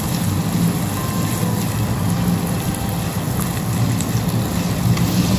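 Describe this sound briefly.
Chopped onion and garlic sizzling in hot oil and butter in a frying pan, with a few light clicks.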